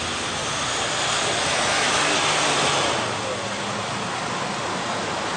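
City street traffic, with a car passing close by: its tyre and engine noise swells about one and a half to two and a half seconds in and then fades back into the steady traffic hum.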